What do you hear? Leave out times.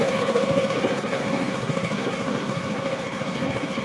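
2008 Suzuki Gemma 250 scooter's single-cylinder four-stroke engine idling steadily through its exhaust.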